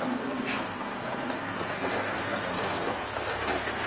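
Toyota Land Cruiser pickup truck running, a loud steady engine and road rumble, with a few short clicks about a second in.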